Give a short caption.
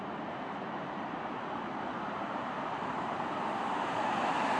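MBTA Red Line subway train running over the rails of a bridge: a steady, loud noise of wheels on track.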